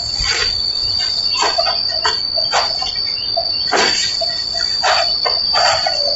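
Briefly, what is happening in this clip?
A steady high-pitched insect drone, with frequent short crackling snaps and rustles of dry corn leaves and husks as ears of sticky corn are broken off the stalks and dropped into a woven basket.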